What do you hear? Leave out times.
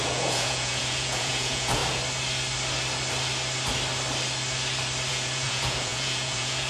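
Steady whooshing machine noise with a constant low hum, like a large fan.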